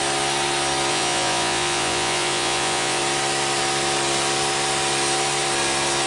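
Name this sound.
sawmill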